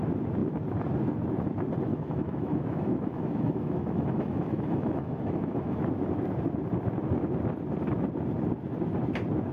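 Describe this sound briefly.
Rail car T1 515 running along the track, its steady rumble heard from an open window under heavy wind rush on the microphone.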